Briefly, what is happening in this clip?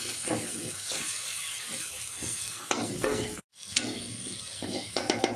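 Perforated steel spatula scraping and stirring vegetables in a hot kadhai in irregular strokes, over a steady sizzle of frying.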